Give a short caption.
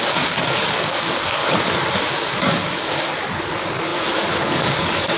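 Bhatura dough deep-frying in hot oil in a steel pot.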